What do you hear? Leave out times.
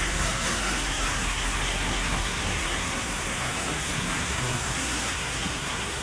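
Steady rain hissing on the street, slowly getting a little quieter.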